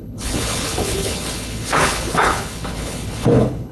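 Thin plastic grocery bag rustling and crinkling as a hand rummages in it and pulls items out, with three louder sharp rustles about two, two and a half and three and a half seconds in.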